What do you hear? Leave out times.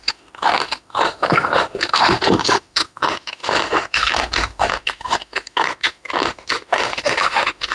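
Close-miked eating of roasted beef bone marrow: chewing and lip smacking in many short, sharp clicks.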